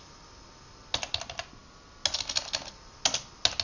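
Typing on a computer keyboard: three short runs of quick key clicks after a quiet first second.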